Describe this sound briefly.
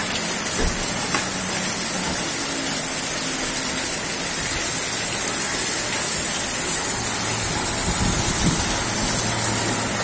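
Steady heavy rain falling on a flooded street and rooftops, with a few short sharp taps standing out.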